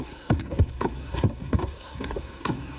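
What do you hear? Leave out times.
Electric bilge pump running.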